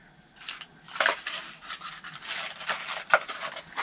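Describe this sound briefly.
Paper packaging and a small jewelry box rustling and scraping as they are handled, in short, irregular spurts.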